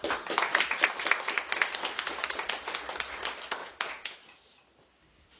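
Audience applause at the end of a poetry reading: many hands clapping for about four and a half seconds, then dying away.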